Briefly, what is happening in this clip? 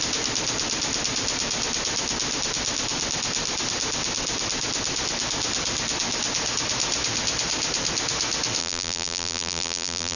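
Homemade Franklin electrostatic motor, its ping-pong-ball rotor on drinking-straw spokes spinning under 25 kilovolts from a voltage multiplier, making a rapid, even ticking.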